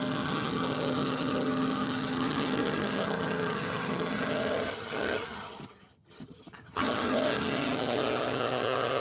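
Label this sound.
jigsaw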